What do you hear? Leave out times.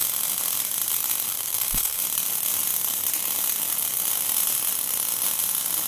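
Electric arc welding round a preheated end plate and shaft.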